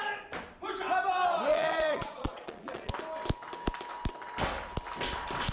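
Loud shouting and a yell as a barbell snatch is completed, then a run of sharp thuds and claps as the loaded barbell is dropped on the gym floor and onlookers clap.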